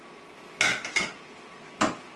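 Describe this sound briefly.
Toy pots, pans and utensils clattering against a child's play kitchen: a string of separate clanks and knocks.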